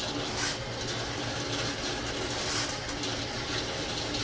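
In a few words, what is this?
drain snake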